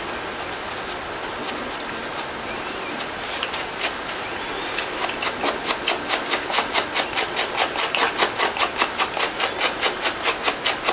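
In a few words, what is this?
comb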